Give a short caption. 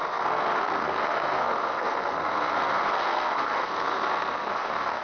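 Rain falling steadily on a stationary car's roof and windshield, heard from inside the cabin as an even, unbroken hiss.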